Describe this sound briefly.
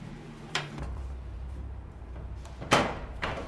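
Metal tongs and a metal baking tray clanking and knocking.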